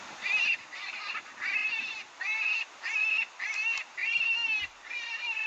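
Predator call sounding a string of about ten short, wavering, high-pitched animal distress cries in a steady rhythm, the kind played to lure coyotes in.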